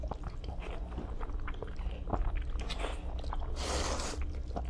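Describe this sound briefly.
Close-miked slurping and chewing of noodles: repeated wet slurps and chews, some drawn out, over a low steady hum.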